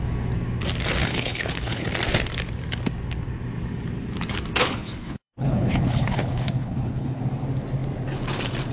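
Supermarket sound: a steady low hum with clatter and clicks of groceries being handled. It stops dead twice, briefly.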